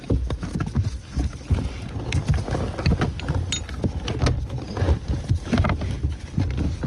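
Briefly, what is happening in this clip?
Irregular clicks, taps and light rattles of a hand and tools working at the clutch pedal pin and bushes in a BMW E60/E61 pedal box, plastic and metal parts knocking together.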